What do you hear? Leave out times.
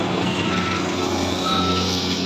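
A diesel locomotive hauling passenger coaches slowly past: a steady engine drone with the rumble of the cars rolling over the rails.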